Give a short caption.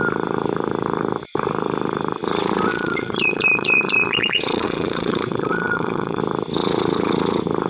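A cat purring loudly and steadily.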